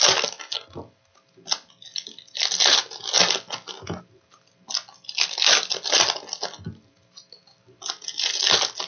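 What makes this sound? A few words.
foil wrapper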